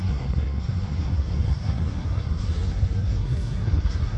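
Freight train of loaded bulkhead flatcars rolling past, a steady low rumble of the wheels on the rails.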